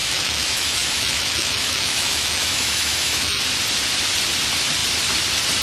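Steady light rain: an even hiss with faint scattered patter of drops.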